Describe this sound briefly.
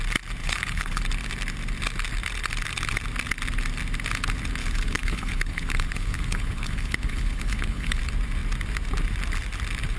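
Harley-Davidson Electra Glide Limited's V-twin engine running at road speed in rain. A steady hiss of wind, rain and tyre spray off the wet road lies over it.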